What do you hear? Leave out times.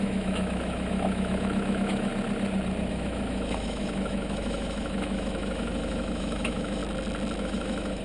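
A Land Rover Discovery crawling down a steep rocky track.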